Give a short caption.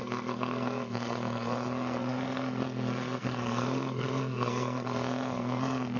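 Diesel engine of a REO M35A2 6x6 army truck held at full throttle while pulling a heavy load of sugarcane through mud. It gives a loud, steady drone that keeps one pitch throughout.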